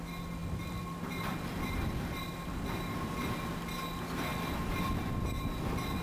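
Diesel locomotive rolling slowly across a steel drawbridge, its engine rumble growing louder near the end, with a few sharp clanks from the wheels on the bridge rails.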